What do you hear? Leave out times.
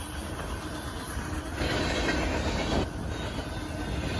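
Freight train boxcars rolling past at a grade crossing: a loud, steady rumble of steel wheels on rail, with a few brief knocks as the wheels clack over the rail joints and crossing.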